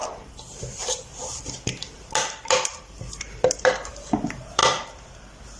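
Irregular light taps and clicks of a silicone spatula against a glass baking dish and a bowl as thick custard is spread and scraped out, about eight in all, stopping about four and a half seconds in.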